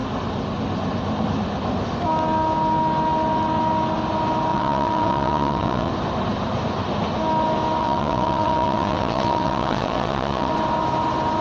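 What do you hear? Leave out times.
Passenger train running at speed, heard from inside a carriage: a steady rumble of wheels on track.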